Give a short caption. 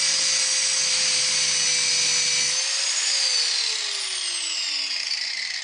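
Angle grinder cutting through the welded seam of a microwave oven transformer's steel core, a steady high whine.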